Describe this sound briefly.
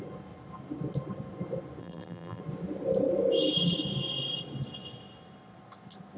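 Computer mouse clicking: about fifteen sharp, irregularly spaced clicks while selecting, copying and pasting on screen.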